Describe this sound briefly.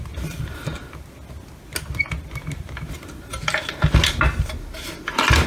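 Handling noise from a cordless circular saw being worked apart by hand.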